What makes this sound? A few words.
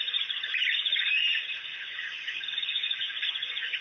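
animal calls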